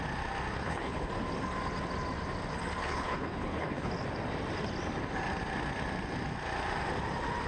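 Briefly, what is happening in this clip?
Go-kart engine running hard, heard from aboard the moving kart. Its note rises and dips again and again as the throttle is worked through the corners.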